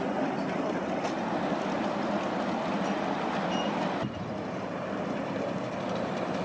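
Ridable miniature train, a small locomotive pulling passenger-loaded riding cars, running along its track: a steady rolling rumble of wheels on rail. The level drops abruptly a little past halfway.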